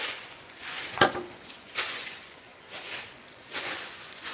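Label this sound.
footsteps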